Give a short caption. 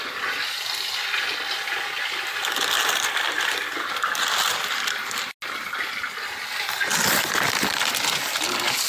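Thin clear plastic sheeting crinkling and rustling as it is moved.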